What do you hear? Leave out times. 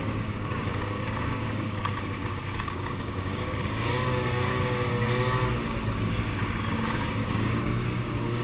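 Snowmobile engine running at low speed, a steady drone, with other vehicle engines rising in pitch as they pass now and then.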